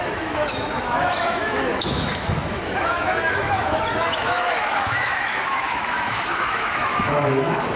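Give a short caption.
Live game sound in a gym: a basketball being dribbled on the hardwood court under the steady chatter and shouts of the crowd and players.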